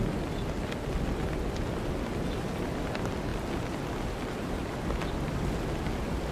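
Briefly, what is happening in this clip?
Steady rain falling.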